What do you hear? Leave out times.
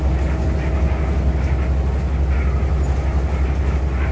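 Inside a city bus cruising at speed.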